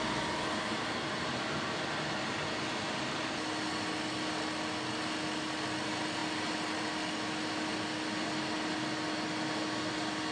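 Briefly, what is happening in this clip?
Irregular hammer blows on metal bottle caps laid on a wooden block, about a dozen strikes.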